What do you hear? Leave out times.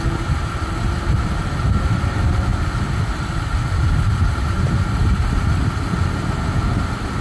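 Car engine idling steadily, a low even rumble, with a faint steady high-pitched whine over it.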